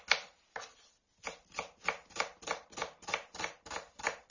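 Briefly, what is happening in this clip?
Kitchen knife slicing onion on a wooden cutting board.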